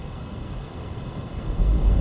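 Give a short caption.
A short, sharp breath.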